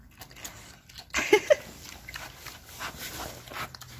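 Pig eating from a feed pan, chewing and crunching pumpkin and cantaloupe, with a short, loud rising grunt about one and a half seconds in.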